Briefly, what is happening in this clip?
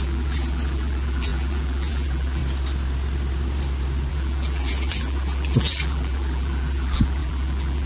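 Scattered light metallic clicks and clinks as thin nickel tabbing strips are picked up and laid onto the screw terminals of cylindrical battery cells in a plastic holder, a few at a time with gaps between. Under them runs a steady low hum with a faint high whine.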